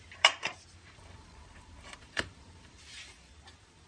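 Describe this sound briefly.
Several sharp clicks and knocks of a small kitchen knife and a wooden bowl as a sandwich in a crusty bread roll is cut in half.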